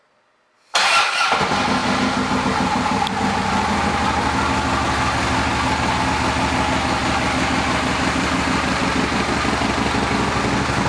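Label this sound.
motorcycle engine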